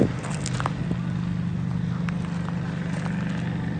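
A steady low hum from a running engine or motor, with a few crunching steps on gravel in the first second.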